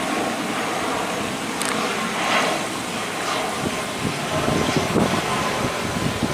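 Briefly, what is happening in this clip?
ATR 72-600 twin-turboprop airliner flying low overhead on landing approach: a steady propeller drone with a high tone that drops a little in pitch as the aircraft passes and moves away. Louder rough rushing swells come and go through it.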